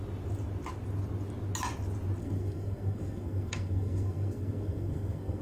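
Plastic spatula stirring grated bottle gourd into curd in a plastic bowl: soft squishing with a few light clicks, about 0.5, 1.5 and 3.5 seconds in, over a steady low hum.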